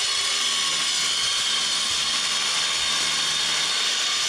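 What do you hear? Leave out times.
Electric angle grinder cutting into a concrete block: a loud, steady high whine over a gritty grinding rush.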